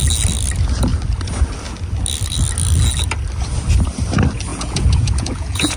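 Fly reel being cranked against a hooked trout, its ticks coming thick and fast in the last second or two, while the fish splashes at the surface. One louder splash or thump comes about four and a half seconds in, over a steady low rumble.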